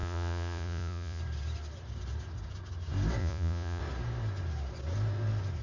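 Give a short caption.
Petrol string trimmer (weed eater) engine running hard through thick grass and weeds, its pitch rising and falling as it loads up and frees.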